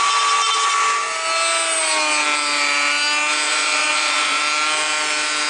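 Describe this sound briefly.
Small rotary tool with a cut-off disc running and cutting into the hard plastic of an RC excavator boom: a steady high whine over a grinding rasp.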